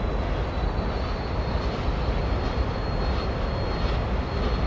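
Steady low rumble of a distant freight train rolling across a long stone arch railroad bridge, with a faint thin high whine starting about a second in.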